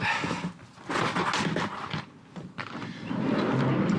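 Knocks and clatter of equipment being handled at a van's open side door, in a few short clusters, then a noise that builds toward the end.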